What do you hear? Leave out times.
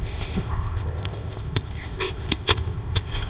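Hand tools scraping and chipping at basalt to dig out a nodule, with irregular sharp taps and small rock fragments clinking.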